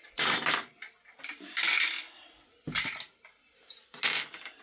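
Hard plastic and metal parts of a cat exercise wheel knocking and clattering as they are handled during disassembly: a loud knock about half a second in, then scraping and two lighter knocks.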